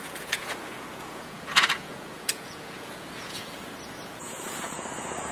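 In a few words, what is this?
parasol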